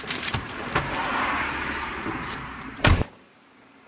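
Cellophane wrapping on a bunch of roses crinkling and rustling as it is handled, then a single heavy thump about three seconds in.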